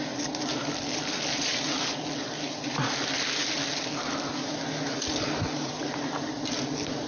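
Rustling of twigs and leaves and crinkling of a plastic bag as hands work in the branches, with a louder swell of rustling about halfway through, over a steady low hum.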